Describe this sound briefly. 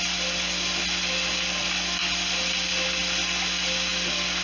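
Diced onions and green bell peppers sautéing in butter in a nonstick skillet: a steady sizzle, with a few light taps of a wooden slotted spoon as they are stirred.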